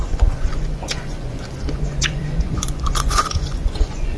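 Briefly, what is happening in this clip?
A person chewing a whole insect with the mouth close to the microphone: irregular small crunches and clicks.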